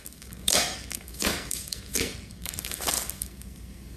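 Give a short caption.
Glittery clear slime being kneaded, pressed and stretched by hand: irregular bursts of sticky crackling and sharp popping clicks as trapped air squeezes out of the slime, in clusters with quieter moments between.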